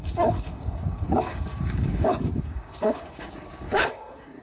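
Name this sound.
dog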